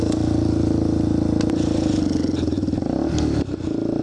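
Yamaha TT-R230 dirt bike's single-cylinder four-stroke engine running steadily under throttle while ridden along a trail, with a brief dip in the engine note about three and a half seconds in.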